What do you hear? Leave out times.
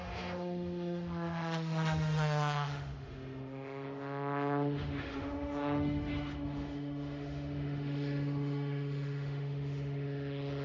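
Small aerobatic propeller plane's engine and propeller running hard through stunt manoeuvres. The engine note rises and falls in pitch and loudness in about five swells as the plane climbs, dives and passes.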